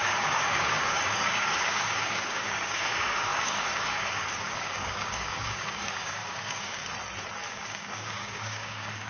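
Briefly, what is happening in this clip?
Thin, watery dosa batter sizzling as it is ladled onto a hot oiled dosa griddle, a steady crackling hiss that slowly dies down as the batter sets.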